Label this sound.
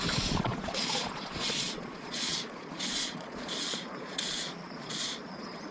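fly reel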